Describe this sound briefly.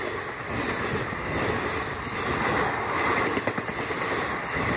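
Indian Railways passenger coaches rushing past close by, a steady rumble and clatter of wheels over the rails.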